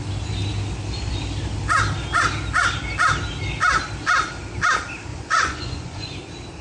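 Crows cawing: a run of eight short caws at about two a second, starting about two seconds in.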